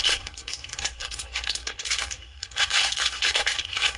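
Foil Pokémon booster pack wrapper crinkling as it is handled and torn open. The crackling comes in uneven bursts, loudest about three seconds in.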